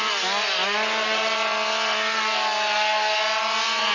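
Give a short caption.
Several two-stroke chainsaws held aloft and run at full throttle together, making a steady, loud combined drone whose pitches waver and dip now and then as the throttles are worked.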